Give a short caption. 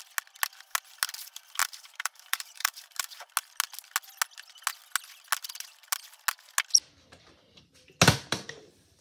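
Fast, high-pitched clatter of plastic water bottles being flipped and landing.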